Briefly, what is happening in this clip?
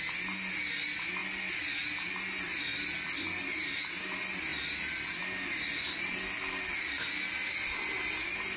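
Small coaxial toy RC helicopter's electric motors and rotors whining at high pitch.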